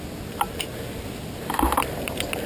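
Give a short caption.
Scattered light clicks and knocks at uneven intervals over a faint steady hiss.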